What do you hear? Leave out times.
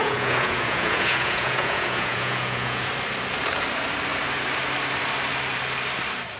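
Four-wheel-drive engines, a Lada Niva's and a JAC T8 pickup's, running under load in deep snow.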